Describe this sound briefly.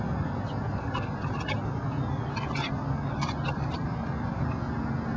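A tiger eating a whole chicken, with scattered short sharp cracks and crunches of bone over a steady low engine hum.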